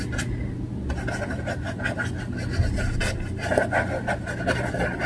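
Paintbrush dabbing and scrubbing wet watercolour paint on a canvas: faint, irregular small taps and brushing strokes, with a quieter pause of about half a second near the start.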